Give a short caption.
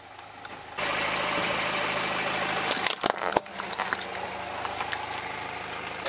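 Plastic toys, toy robots and interlocking plastic pieces, cracking and crunching under a slowly rolling car tyre in about six separate bursts. A car engine runs steadily underneath, its hum stepping abruptly up and down between the bursts.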